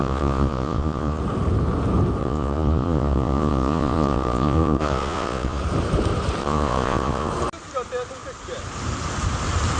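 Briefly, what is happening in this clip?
Heavy rain and wind noise on a bike-mounted camera's microphone during a mountain-bike ride through a downpour on wet city streets, with the hiss of tyres on the water-covered road. The sound changes abruptly several times.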